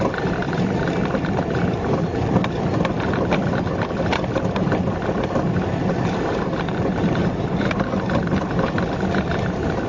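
Peugeot car driving over a rough, potholed dirt track, heard from inside: engine running steadily, with frequent small knocks and rattles from the body and suspension over the bumps.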